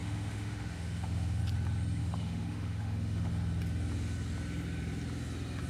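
An engine running at a steady speed: a low, even hum with a few faint clicks over it.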